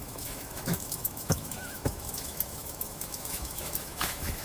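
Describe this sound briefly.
Light rain dripping: faint, irregular taps and ticks.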